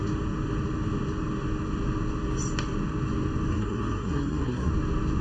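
Steady background hiss with a faint electrical hum, and no distinct sound event.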